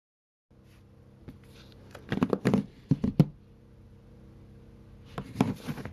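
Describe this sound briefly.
Hands handling a plastic fermenting bucket.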